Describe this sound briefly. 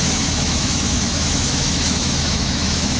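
Steady road noise inside a moving vehicle driving through heavy rain: a low rumble of engine and tyres on the wet road under a constant hiss of rain and spray.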